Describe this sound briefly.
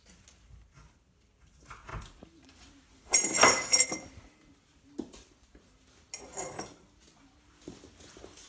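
Ferret scampering on a tile floor, its claws clicking and scrabbling, with a few louder rattling clatters.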